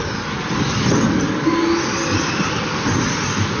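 Electric 1/10-scale 2WD RC buggies with 17.5-turn brushless motors racing on a carpet track: high-pitched motor whine rising and falling as they accelerate and brake, over a steady rush of tyre and track noise.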